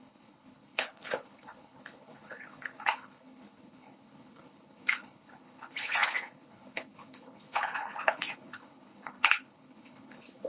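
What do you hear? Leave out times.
Snail shells clacking against a ceramic bowl and a metal pan and dropping with splashes into boiling water.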